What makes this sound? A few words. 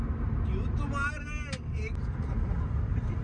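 car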